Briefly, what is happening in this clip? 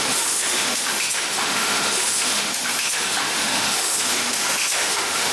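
Automatic spine pocket welding machine for lever arch files running, with dense, continuous mechanical clattering and rapid clicks.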